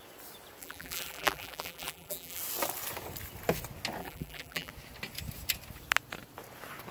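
Footsteps and handling noise: a string of irregular light knocks and scuffs with a low rumble as the person walks with the camera, plus one brief high tone near the end.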